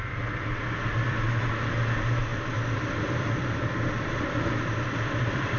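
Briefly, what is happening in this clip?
Yamaha DT175's two-stroke single-cylinder engine running while the bike is ridden.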